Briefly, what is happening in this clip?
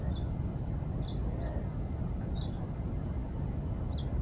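A small bird chirping in short single high notes, about a dozen scattered irregularly, over a steady low outdoor rumble.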